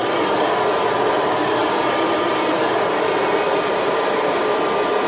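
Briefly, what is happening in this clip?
Kirby Legend II upright vacuum cleaner running steadily while pushed back and forth over carpet.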